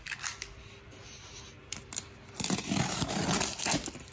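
A few light clicks, then about a second and a half of scratchy tearing as a utility knife slices along the packing tape sealing a cardboard box.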